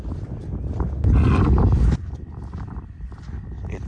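Wind rumbling on the microphone throughout, with a louder gust a little over a second in that lasts under a second.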